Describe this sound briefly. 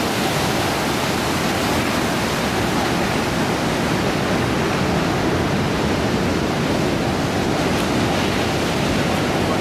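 Heavy surf of 8 to 12 foot waves breaking and washing ashore: a continuous rushing hiss with no separate crashes standing out.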